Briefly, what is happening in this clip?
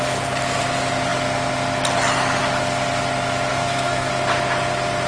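Diesel engine of a long-reach demolition excavator running at a steady hum, with occasional short knocks and cracks from the demolition work.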